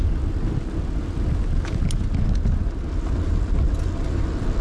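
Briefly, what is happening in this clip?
Wind rumbling on the microphone and tyres rolling on tarmac as a bicycle rides along a road.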